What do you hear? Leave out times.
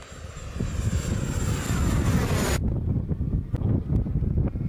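Turbine-powered model jet flying repeated passes.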